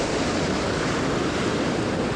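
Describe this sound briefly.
Fast-flowing mountain river rushing over boulders and through rapids: a steady, dense rush of white water.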